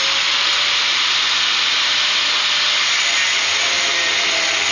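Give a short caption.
Angle grinder cutting through a metal propeller shaft.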